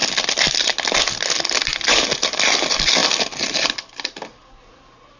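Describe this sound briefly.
Foil wrapper of an Upper Deck Premier hockey card pack crinkling and being torn open by hand.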